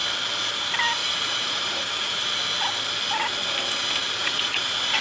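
Light clicks and a few faint short squeaks of hands refitting a rubber air-intake hose and clamp in a car's engine bay, with one sharp click a little before the end.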